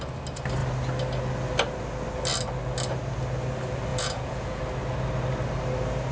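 A steel wrench clicking against the carburetor's fittings as a plug is tightened: four sharp metallic clicks between about one and a half and four and a half seconds in. A steady low hum runs in the background, getting louder about half a second in.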